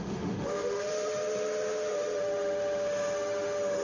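Steam locomotive chime whistle sounding one long, steady blast of several notes together, starting under a second in over the rush of the engine's steam and running noise.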